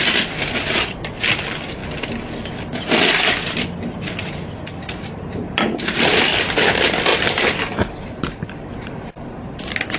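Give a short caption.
Kitchen work on pizza dough: a scattering of sharp knocks and clinks of utensils and dishes on the counter.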